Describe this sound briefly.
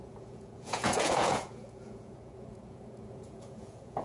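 Paper shopping bag rustling and crinkling as a dog noses at it, in short bursts.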